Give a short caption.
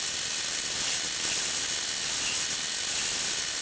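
Metal lathe running with a part turning in its chuck: a steady hiss with a faint whine.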